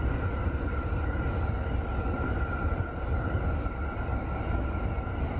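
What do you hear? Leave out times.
E231-series electric commuter train running at speed, heard from inside the lead car: a steady loud rumble with a thin steady high whine over it.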